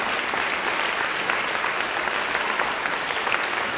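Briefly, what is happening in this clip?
Audience applauding steadily.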